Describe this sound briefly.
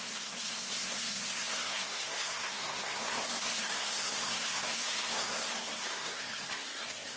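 A few sharp knocks and clicks.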